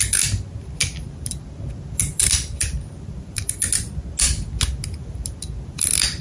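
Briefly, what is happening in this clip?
Zirconium Metal Toys DZ Top D fidget clicking as its two metal bars are flipped and pivoted by hand: sharp, crisp clicks at an uneven pace, often in quick pairs or small bunches.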